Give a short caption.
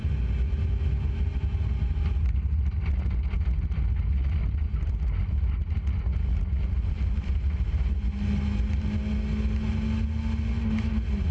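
Enduro race car's engine running hard around a dirt oval, heard from the hood with heavy wind rumble on the microphone.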